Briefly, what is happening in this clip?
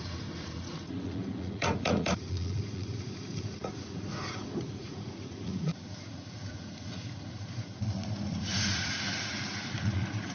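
Wooden spoon stirring bulgur and chopped çiriş greens in a hot enamel pot, with sizzling.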